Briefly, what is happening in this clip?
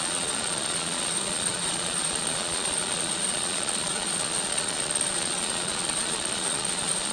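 NH90 (Hkp 14) helicopter in flight, heard inside the cockpit: a steady, loud rush of turbine and rotor noise with a constant high whine over it.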